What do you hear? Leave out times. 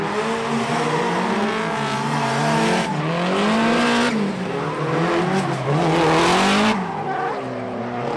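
Drift cars on track, engines revving up and down over and over through the slides, with tyres squealing. Loud throughout.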